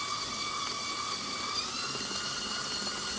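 KitchenAid stand mixer running its wire whisk through buttercream frosting, a steady motor whine that steps up in pitch about one and a half seconds in.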